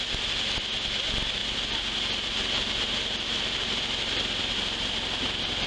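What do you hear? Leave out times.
Dry coffee huller running steadily, an unbroken machine noise with a strong high hiss.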